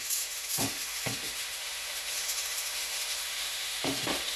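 Diced onions sizzling in oil in a frying pan, a steady hiss, with a few short knocks, two of them close together near the end.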